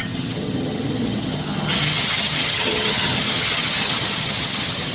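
Handheld electric nano steam gun spraying water mist: a steady hiss over the low hum of its pump. About two seconds in, the hiss jumps suddenly louder as the spray output is turned up.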